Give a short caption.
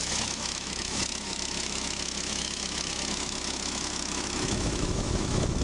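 Small single-cylinder petrol engine of a tracked motor-dog (motorized sled tug) running steadily under load, with the hiss of its track churning through snow and slush.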